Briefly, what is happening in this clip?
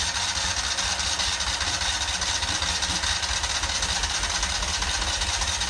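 Kohler CH18 air-cooled V-twin engine running steadily after a head gasket replacement.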